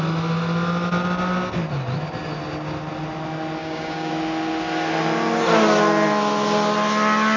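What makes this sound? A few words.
motorcycle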